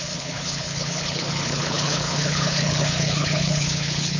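A low, steady engine hum that grows louder about halfway through and eases off near the end.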